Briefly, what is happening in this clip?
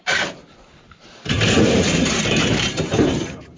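A 25 kg paper sack of Portland cement handled on a truck's flatbed: a single knock.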